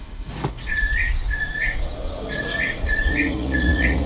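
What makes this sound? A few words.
bird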